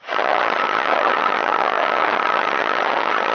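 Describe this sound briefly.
CB radio receiver on channel 28 open on a weak long-distance skip signal.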